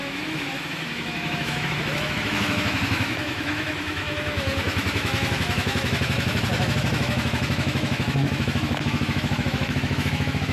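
An engine running with a fast, even throb, growing louder through the first half and then holding steady. A single sharp click near the end.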